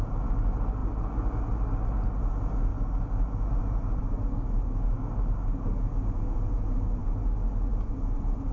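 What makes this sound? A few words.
car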